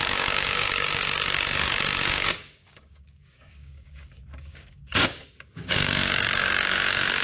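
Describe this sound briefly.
Impact wrench running in four long bursts on the U-joint saddle bolts of a semi truck's driveshaft front yoke.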